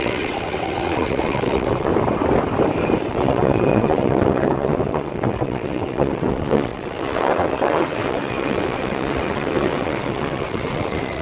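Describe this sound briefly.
Riding on a motorbike taxi: the motorbike's engine runs under heavy wind rush on the microphone.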